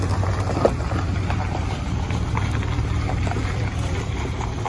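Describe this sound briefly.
Heavy-duty pickup truck engine running as it drives.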